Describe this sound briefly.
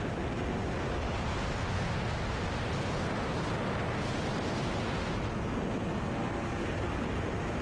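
Steady rush of wind on the microphone mixed with road and engine noise from a motorbike being ridden, with no distinct engine tone standing out.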